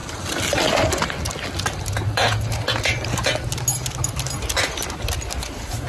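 Great Pyrenees trotting on a concrete sidewalk: irregular clicks and taps of its paws and nails on the pavement, over a low rumble.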